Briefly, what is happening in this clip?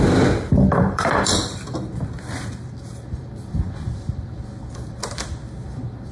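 Hand tools knocking and clattering on a wooden workbench while veneer is cut.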